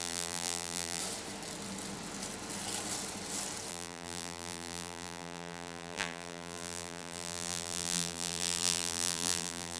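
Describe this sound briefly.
Plastic bags worn as gloves crinkling and rustling as hands scoop and shape mashed potato mixture in a glass bowl.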